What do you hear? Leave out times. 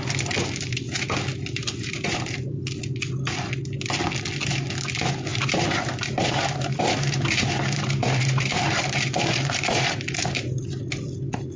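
Hand mixing raw rice, chopped herbs and spices in a plastic bowl.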